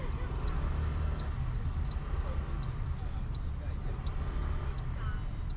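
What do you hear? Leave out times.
Steady low road rumble of a moving car heard from inside the cabin, with scattered light clicks.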